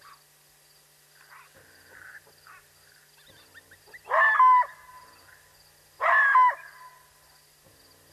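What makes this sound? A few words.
coyote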